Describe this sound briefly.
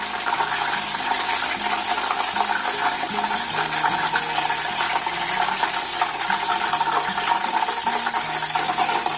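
Hot oil in a small deep fryer sizzling steadily with dense crackling, as potato-starch-coated chicken thighs come out after the first three minutes of a two-stage fry at about 170 °C.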